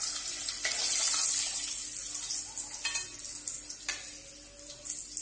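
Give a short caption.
Hard-boiled eggs frying in hot oil with a pinch of turmeric, sizzling steadily. A steel spoon clinks against the aluminium pot now and then as the eggs are lowered in and turned.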